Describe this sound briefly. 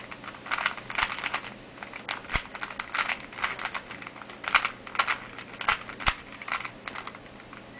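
Type A II 3x3 speedcube being turned one-handed, its plastic layers clicking in quick irregular runs with short pauses between.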